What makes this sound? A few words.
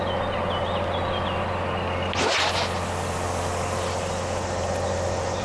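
fishing rod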